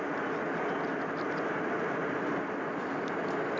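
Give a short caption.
Steady cabin noise of a jet airliner in flight at altitude, heard from inside the cabin: engine and airflow noise, even and unchanging.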